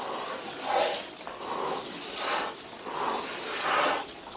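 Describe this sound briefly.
Water pouring from a plastic watering can onto compost in seedling trays and root-trainer pots, watering in freshly sown runner beans.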